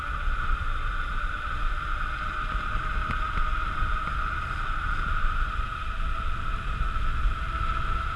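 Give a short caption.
Wind buffeting the action camera's microphone and a mountain bike's tyres rolling on asphalt during a fast road descent, with a steady high hum throughout and a fainter tone slowly climbing in pitch.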